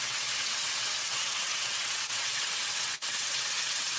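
Chunks of beef chuck roast and short ribs sizzling steadily as they sear in a hot skillet, browned on the outside rather than cooked through. The sizzle cuts out for a split second about three seconds in.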